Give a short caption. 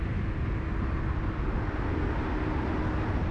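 Car driving along a city road: steady engine and tyre-on-road rumble, with a faint hum that holds one pitch throughout.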